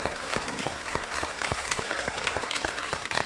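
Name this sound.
audience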